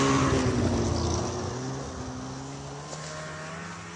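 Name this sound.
snowmobile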